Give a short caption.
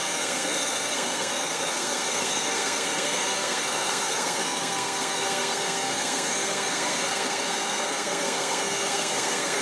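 Small engine of a walk-behind mowing machine running steadily at a distance, a hazy drone with faint wavering whine tones.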